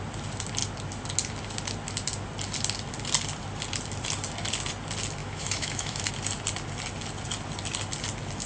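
Clear plastic wrapping crinkling and crackling in many small irregular crackles as it is unwrapped from a pair of eyeglasses by hand, over a steady low hum.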